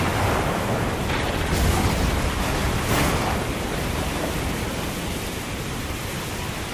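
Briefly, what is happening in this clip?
Steady heavy rain hissing.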